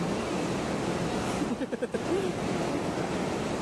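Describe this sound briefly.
Heavy rain pouring onto a glass roof, heard from beneath it as a loud, steady rush.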